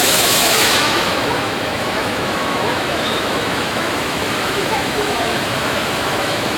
Stadtkern, Essen, Deutschland - essen, shopping mall, fountain
Inside the shopping mall Limbecker Platz. The sound of people, the rolling staircase and a fountain that is located in the centre of the architecture.
Im Einkaufszentrum Limbecker Platz. Der Klang von Menschen, Rolltreppen und einer Wasserfontäne aus einem Brunnen inmitten der Architektur.
Projekt - Stadtklang//: Hörorte - topographic field recordings and social ambiences
Essen, Germany, 4 April 2014